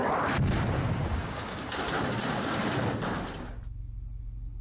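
Reinforced concrete chimney, felled with explosives, crashing to the ground: a heavy thud about half a second in, then a few seconds of rumbling and clattering rubble that cuts off sharply, leaving a faint low hum.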